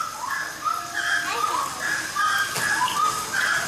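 Monkeys calling: a steady run of short calls, each rising and falling in pitch, several overlapping.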